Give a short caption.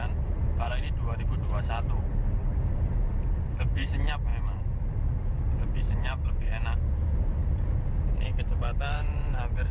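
Steady low drone of engine and road noise inside the cabin of a 2014 Suzuki Karimun Wagon R with its small three-cylinder petrol engine, cruising at highway speed. A voice talks on and off over it.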